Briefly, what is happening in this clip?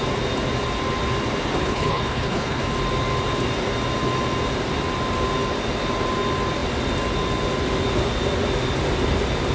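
Semboku Rapid Railway 5000 series electric train running, heard from inside the car.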